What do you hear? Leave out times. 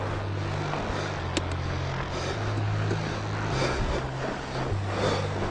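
Riding noise from a fat bike on a groomed snow trail: a steady low rumble from the wide tyres and the bike.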